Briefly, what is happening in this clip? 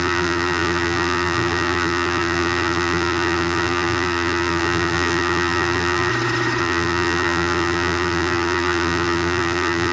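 Telex Copyette 1 & 3 cassette duplicator running a high-speed copy: a steady motor hum with a whirring tone from the tape drive.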